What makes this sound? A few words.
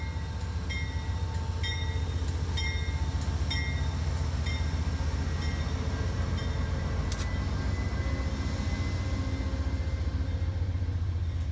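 passenger train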